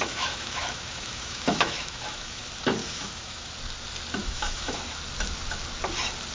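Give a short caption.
Steak and vegetables sizzling on a Blackstone 22-inch flat-top griddle, a steady frying hiss. Short clicks and scrapes of a knife and fork against the griddle's steel top come at irregular intervals as the steak is sliced.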